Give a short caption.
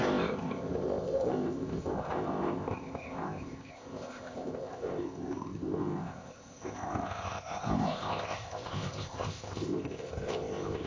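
Insects chirp steadily.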